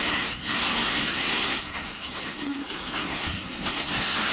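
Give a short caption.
Clear plastic wrapping rustling and crinkling as a statue part is handled and unwrapped.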